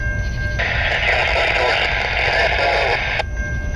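Two-way radio transmission on a scanner: it opens abruptly about a second in as a hissy, band-limited burst, cuts off with a click, and opens again right at the end.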